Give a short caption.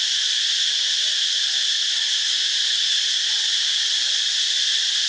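Chorus of insects in the bamboo, a steady, high-pitched drone that holds at one level without a break.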